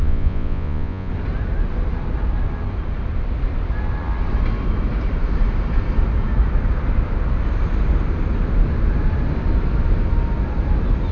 馬卡巴嗨公園, Taitung City - Evening sea
In the sea embankment, Sound of the waves, Dogs barking, Traffic Sound Binaural recordings, Zoom H4n+ Soundman OKM II
Taitung County, Taiwan, 15 January 2014